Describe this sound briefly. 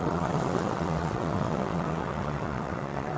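Postojna Cave train running along its track: a steady, low rumble of wheels on rails.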